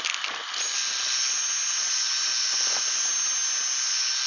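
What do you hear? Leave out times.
Cordless drill driving a homemade wooden lathe, spinning a wooden wand blank while sandpaper is held against it: a high motor whine with sanding hiss.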